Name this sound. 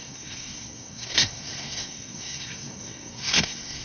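digging bar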